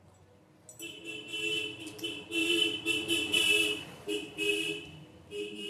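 A vehicle horn honking in repeated blasts, some short and some longer, starting about half a second in. It is a steady two-note blare.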